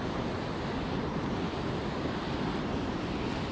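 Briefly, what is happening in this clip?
Steady rush of river water pouring over a dam spillway, with wind on the microphone.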